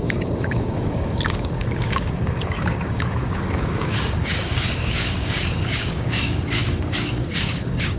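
A Ryobi Ultrapower 1000 spinning reel being cranked to retrieve line, ticking evenly about three times a second from about three and a half seconds in, over a steady low wash of water.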